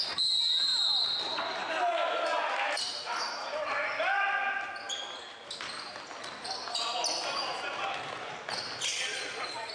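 Basketball game on a hardwood gym floor: sneakers squeaking in short, high squeals, the ball bouncing, and voices calling out, all echoing in the hall.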